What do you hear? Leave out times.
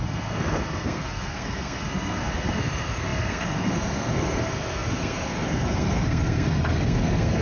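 Boeing 777 airliner noise.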